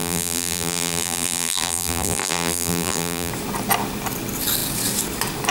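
A plastic toy knife scraping kinetic sand level across the face of a plastic castle-wall mould, with soft rasping strokes and two sharp clicks of plastic on plastic about one and a half and two and a half seconds in, then a few lighter ticks.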